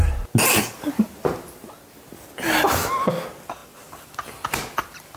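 Men laughing in short, breathy bursts, with quieter gaps between.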